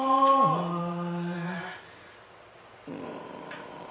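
Male singer holding a sung note, then sliding down to a lower note held for about a second before it stops. After a short lull, quiet accompaniment comes back in about three seconds in.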